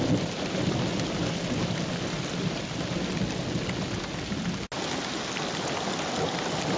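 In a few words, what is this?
thunderstorm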